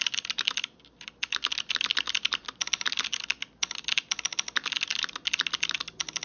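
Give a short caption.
Fast, continuous typing on a DriftMechanics Austin mechanical keyboard fitted with lubed Kailh Box Jade clicky switches in an aluminium plate, under GMK keycaps: a dense run of sharp, crisp clicks, broken by a few brief pauses.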